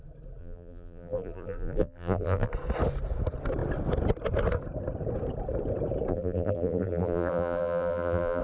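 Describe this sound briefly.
Underwater sound of a scuba diver breathing through a regulator: a steady low rumble.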